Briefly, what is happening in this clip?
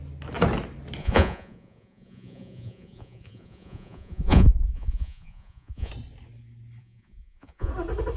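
A car door is opened with two sharp latch clicks.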